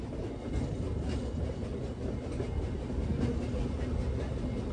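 Passenger car of a narrow-gauge park steam train rolling along the track: a steady low rumble with faint wheel clatter.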